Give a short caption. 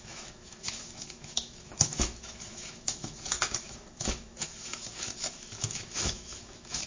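Crumpled kraft-paper strips and a cardboard box being handled, with sharp crackles and taps throughout.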